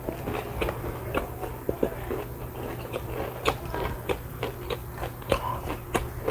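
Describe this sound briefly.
Chewing a mouthful of crispy okoy (small-shrimp and carrot fritter).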